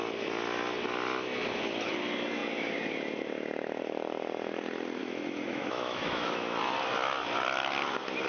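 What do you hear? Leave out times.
Dirt bike engine running at speed, heard from the rider's seat.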